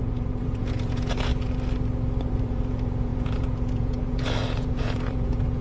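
Steady low hum inside a car cabin, with a few soft rustles and taps of a finger working a touchscreen head unit and a jacket sleeve brushing, the clearest about four seconds in.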